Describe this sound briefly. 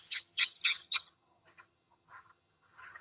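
Animal calls: short chirping cries repeated in quick bursts, with a few runs of sharp, loud pulses.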